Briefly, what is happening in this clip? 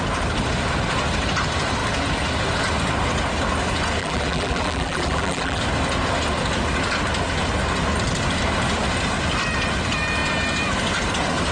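Antique steam traction engine and a large old gas tractor running past at parade pace: a steady low engine drone.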